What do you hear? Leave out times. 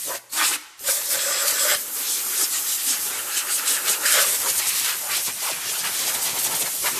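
Compressed-air blow gun on a coiled shop air hose hissing loudly as it blows grinding dust off the workpiece.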